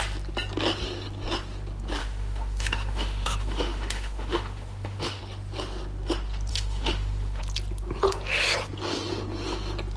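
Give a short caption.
Close-miked biting and chewing of crunchy raw vegetables (fresh romaine lettuce leaves and a carrot stick), with sharp crunches at each bite and wet mouth sounds between. A steady low hum runs underneath.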